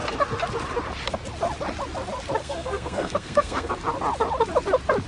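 A flock of hens clucking continuously with many short overlapping calls while they crowd round a pumpkin, pecking at it.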